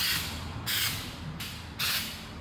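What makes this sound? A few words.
spray can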